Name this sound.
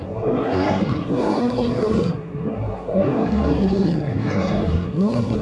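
lion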